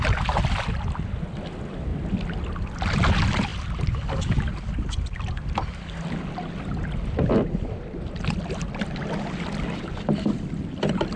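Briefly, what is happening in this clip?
Wind on the microphone and water sloshing against a plastic fishing kayak's hull on choppy sea.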